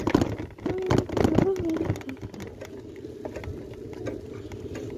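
A bicycle being ridden over grass and a paved path, its steady rattling whirr broken by sharp clicks and knocks from the bumps. A voice calls out briefly in the first two seconds.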